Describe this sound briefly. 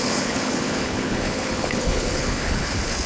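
Woodland birds calling: a quickening run of about ten sharp, knocking notes.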